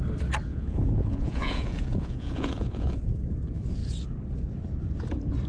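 Wind buffeting the microphone in a steady low rumble, with a couple of sharp clicks near the start.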